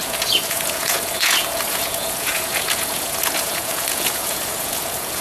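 Wood fire burning in a folding steel stick stove under a pot of water at a rolling boil: a steady hiss with a few scattered sharp crackles.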